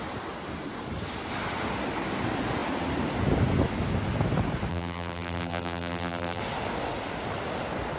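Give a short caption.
Ocean surf breaking on a sandy beach.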